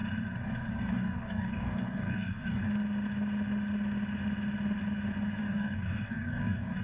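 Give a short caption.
Toro commercial mower running at full mowing speed with its blades engaged, cutting tall, thick grass: a loud, steady engine drone with the cutting noise, holding an even pitch.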